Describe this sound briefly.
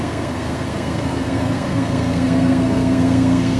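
BMW 330i's 2.0-litre turbocharged four-cylinder idling steadily just after being started, heard up close at the tailpipe with the exhaust flap open so both exhausts are flowing.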